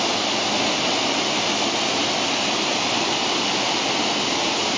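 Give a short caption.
Waterfall pouring into a rock plunge pool: a steady, unbroken rush of falling water.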